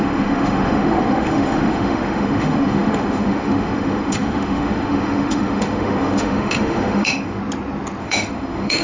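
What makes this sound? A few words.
spoon on plate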